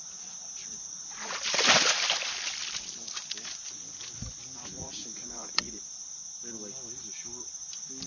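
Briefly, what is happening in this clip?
Insects chirring steadily in a high, unbroken drone.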